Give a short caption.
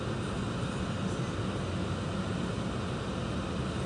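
Steady low hum of a car running, heard from inside the car's cabin.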